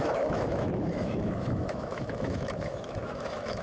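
Skateboard wheels rolling steadily over asphalt.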